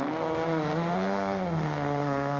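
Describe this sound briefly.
Off-road 4x4 competition vehicle's engine running under heavy load, its pitch sagging and rising again several times.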